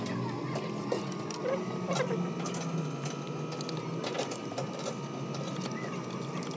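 Scattered metallic clicks and taps of hand tools working on a diesel high-pressure fuel pump, with a steady high tone running underneath.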